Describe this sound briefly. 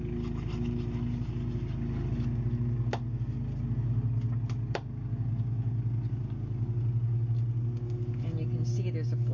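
A loud, steady low hum that runs on unchanged.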